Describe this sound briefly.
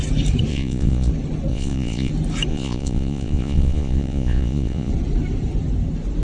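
A steady low rumble with a faint hum runs throughout. Over it come scattered light clicks and scrapes as a gloved hand picks up and handles a rough, shell-encrusted rock on wet beach sand.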